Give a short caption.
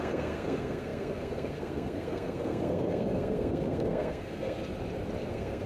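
City street traffic running past.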